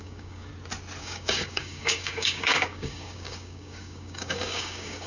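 Box cutter slitting the sticker seal on a cardboard box: a few short scrapes and clicks about one and a half seconds in, then faint rustling of the cardboard as the box is handled.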